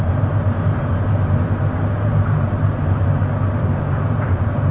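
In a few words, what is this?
washing machine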